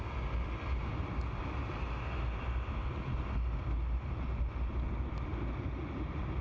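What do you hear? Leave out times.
Steady wind rush on the microphone mixed with the engine and road noise of a Honda Vario 125 scooter cruising at speed.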